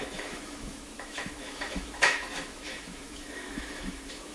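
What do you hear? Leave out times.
Scattered clicks and knocks of the metal detector's plastic control box being handled and fitted onto its shaft.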